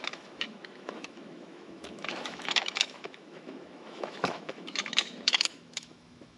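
Irregular crunches and sharp clicks of camping gear being handled, bunched in two clusters, about two and a half seconds in and again around four and a half seconds in.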